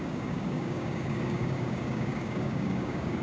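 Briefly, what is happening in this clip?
Diesel-electric locomotive heading a freight train as it rolls into the station.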